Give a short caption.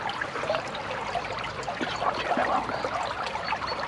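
Small stream trickling over fallen branches and sticks, a steady running-water sound.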